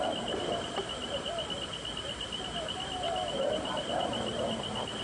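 A steady, fast-pulsing high insect trill, with fainter wavering calls lower down beneath it.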